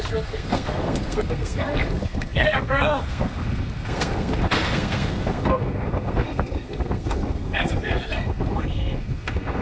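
Wind buffeting the microphone over the rush of rough seas around a small boat, with a few knocks on the deck.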